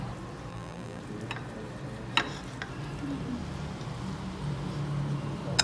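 Knife cutting through a pizza on a ceramic plate, with faint scraping and a few sharp clicks of the blade against the plate, the sharpest near the end. A low steady hum runs underneath.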